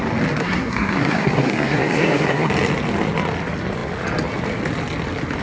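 Wheeled suitcases rolling over a paved path: a steady rolling noise, slightly louder in the middle.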